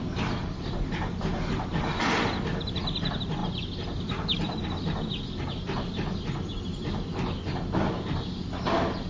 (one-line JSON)
{"title": "Halenfeld, Buchet, Deutschland - Dachdecker / Roofer", "date": "2014-07-15 15:00:00", "description": "Dachdecker decken eine Garage mit Blechprofilen, Vögel zwitschern.\nRoofers cover a garage with heet metal profiles, birds chirping.", "latitude": "50.26", "longitude": "6.32", "altitude": "500", "timezone": "Europe/Berlin"}